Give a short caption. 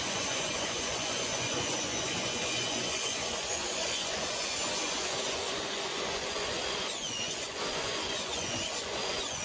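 Jobsite table saw running and cutting bridle-joint slots in a piece held on end against the fence.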